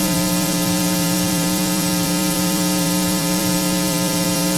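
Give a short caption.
Steady electrical hum in the audio feed: several steady tones at once, unchanging.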